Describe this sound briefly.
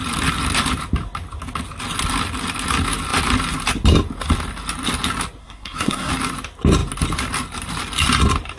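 3D-printed plastic eggbeater hand drill cranked steadily, its plastic gear teeth clattering as the 4 mm bit bores into a 3/4-inch wooden board.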